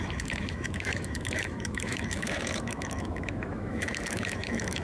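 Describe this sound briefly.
Spinning reel being cranked to retrieve line: irregular clicking and ticking from its gears and rotor.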